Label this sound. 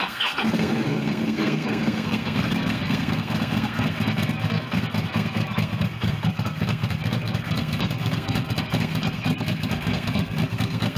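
motorcycle engine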